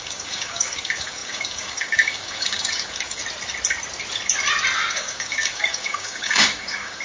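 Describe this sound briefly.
Aquarium filter's return flow trickling and splashing into the tank, heard as a steady run of small drips and splashes.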